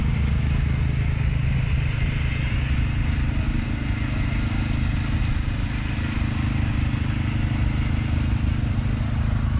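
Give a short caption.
An engine running steadily at one constant speed, a low even hum that holds unchanged throughout.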